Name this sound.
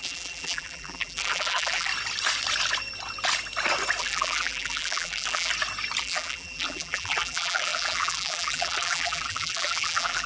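water splashing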